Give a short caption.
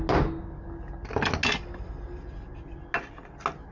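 Hammer blows.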